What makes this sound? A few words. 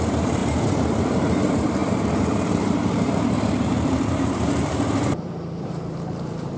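diesel locomotive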